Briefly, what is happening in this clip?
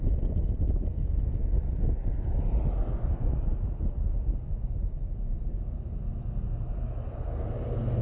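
Steady low wind buffeting and road rumble from a car driving along a city street.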